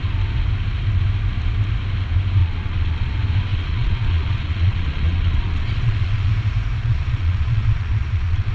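Wind rushing over the camera's microphone in tandem paraglider flight: a steady low rumble with a fainter hiss above it.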